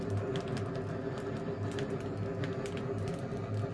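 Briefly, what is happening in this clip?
Wood fire crackling in a firebox: irregular sharp pops and snaps over a steady hum.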